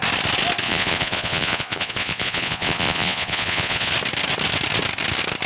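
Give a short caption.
Ground fireworks crackling and popping without a break as they spray showers of sparks, loud and dense, with voices under them.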